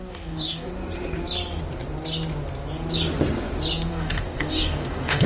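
A pigeon cooing over and over in low rising-and-falling phrases, with a small bird chirping about once a second. A short clatter of tools sounds just before the end.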